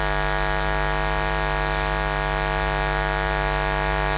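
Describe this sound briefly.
Steady electrical mains hum with a buzzy edge, running unchanged without a break.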